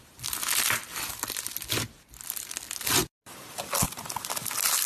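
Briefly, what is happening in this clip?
Crunchy slime being pressed and squeezed between fingers, crackling and popping.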